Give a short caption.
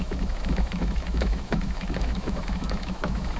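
Pedal-drive fishing kayak under way: a steady low rumble of water against the hull and drive, with many small irregular clicks and knocks.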